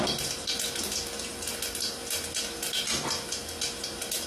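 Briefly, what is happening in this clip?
Whole cumin seeds, cloves and cardamom crackling in hot oil in a pan, with irregular sharp pops and a few louder ones.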